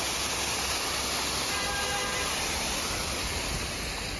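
Mahindra XUV700 on the move: steady rushing road and wind noise with a deep rumble underneath.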